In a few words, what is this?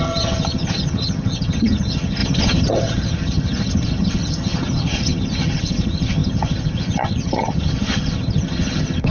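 fowl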